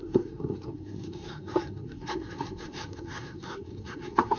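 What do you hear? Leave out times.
Microfibre cloth rubbing and buffing Carnauba creme into a leather sheath: soft, quickly repeated rubbing strokes, with a few sharp taps.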